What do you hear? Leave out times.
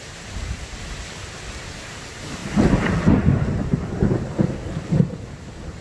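Steady heavy rain with low thunder rumbling under it.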